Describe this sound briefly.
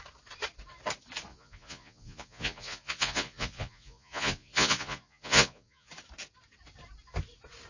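A large sheet of gloss black vinyl wrap film crackling and popping as it is peeled up, lifted and shaken out over a car hood. The crackles come in irregular bursts.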